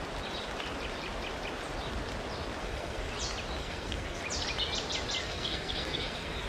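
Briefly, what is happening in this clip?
Steady hiss of rain falling on the river and the leaves.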